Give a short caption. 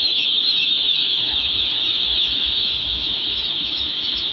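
Thousands of day-old chicks peeping together in their delivery crates: a dense, steady, high-pitched chorus of cheeps.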